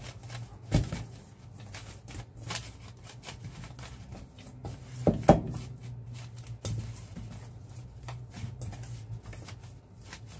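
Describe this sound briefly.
Milk bread dough being kneaded by hand in a stainless steel bowl: irregular soft rubbing and slapping, with now and then a louder knock of hand or dough against the metal bowl, over a steady low hum.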